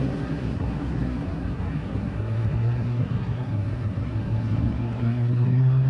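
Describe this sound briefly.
Street traffic: cars and trucks driving past, with engine and tyre noise.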